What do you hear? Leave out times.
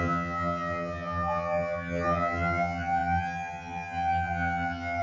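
A siren wailing.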